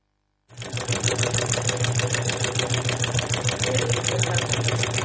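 Old black sewing machine stitching at a steady speed for machine embroidery: a fast, even clatter of needle strokes over a low hum. It starts about half a second in, after near silence.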